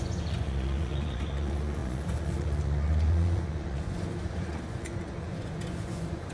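A steady low rumble that swells around the middle and eases off, with a few light clicks and knocks from a metal RV rear ladder as someone climbs it onto the roof.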